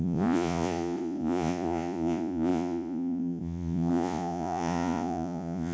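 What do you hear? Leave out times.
Sports car engines revving and accelerating hard.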